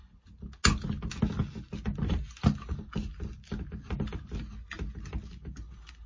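Vise-Grip locking pliers clamped on a steel cylinder stud, working it into the crankcase of a YD-100 two-stroke engine: irregular metallic clicks, knocks and rattles, starting about half a second in with a sharp click.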